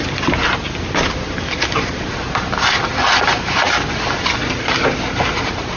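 Paper banknotes, a stack of US twenty-dollar bills, rustling and flicking as they are handled and sorted by hand: an irregular string of short, soft paper crackles and brushes.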